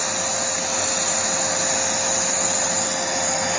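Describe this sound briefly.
Vacuum cleaner running steadily, sucking air through a carburettor with its throttle closed so that it pulls idle-level vacuum through the idle circuit. A steady rush of air with a constant whine underneath.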